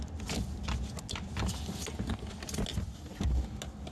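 Irregular plastic clicks and rattles of door-card wiring connectors being handled and unplugged, their tabs pushed in and the halves pulled apart, with a duller knock a little under three and a half seconds in and a low rumble underneath.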